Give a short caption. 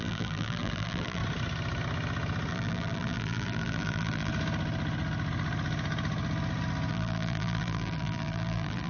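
Single-cylinder diesel engine of a two-wheel walking tractor running under load, a fast uneven chugging as it pulls a loaded trailer through deep mud.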